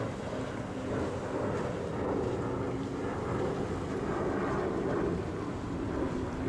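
Steady distant engine drone under wind buffeting the microphone, cutting off abruptly near the end.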